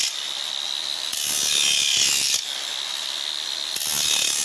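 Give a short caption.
Electric angle grinder running with an abrasive disc sanding a wood surface.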